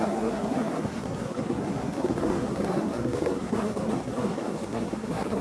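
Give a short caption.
Sport motorcycle engine running steadily at highway cruising speed under heavy wind rush on a helmet-mounted microphone.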